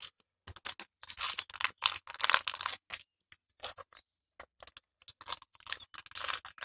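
Adhesive tape being pulled off the roll and pressed around a firework shell: ripping, scraping noises in two spells, one in the first half and one near the end.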